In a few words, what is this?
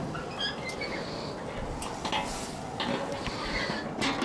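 river water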